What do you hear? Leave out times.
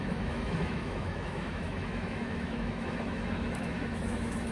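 Steady running rumble of an Indian Railways First AC passenger coach travelling at speed, heard from inside, with a constant low hum.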